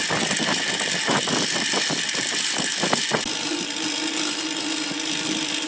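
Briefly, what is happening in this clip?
Wood lathe running steadily with its motor humming.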